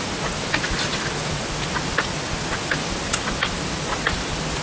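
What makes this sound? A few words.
leather tool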